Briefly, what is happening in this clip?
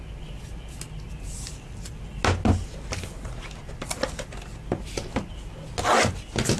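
Foil trading-card pack wrapper crinkling and being torn open by hand.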